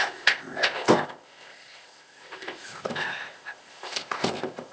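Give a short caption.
Irregular clicks, knocks and rustling as cables and plugs are pulled and handled against a wooden desk.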